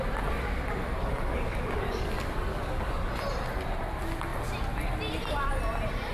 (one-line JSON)
{"title": "New Taipei City, Taiwan - At the station mall", "date": "2012-11-10 14:58:00", "latitude": "25.01", "longitude": "121.46", "altitude": "20", "timezone": "Asia/Taipei"}